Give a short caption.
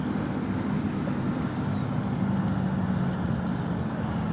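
A small engine humming steadily under a bed of noise.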